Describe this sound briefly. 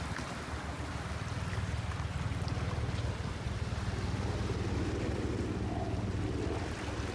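Wind rumbling on the microphone over a steady wash of surf on the rocky reef.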